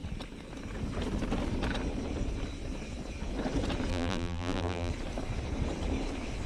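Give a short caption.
Electric mountain bike riding over a rocky, rutted trail.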